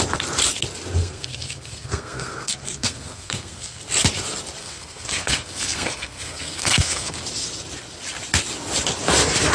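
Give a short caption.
Footsteps and rustling in dry leaf litter and pine needles, with scattered sharp clicks.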